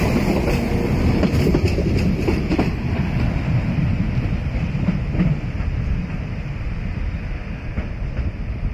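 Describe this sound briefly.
Diesel multiple unit passenger train passing close by: a steady rumble of engine and wheels on the rails, with a few clicks from the wheels.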